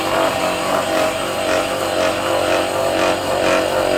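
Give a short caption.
Handheld percussion massage gun running with a steady buzzing hum while pressed into the neck and trapezius muscles.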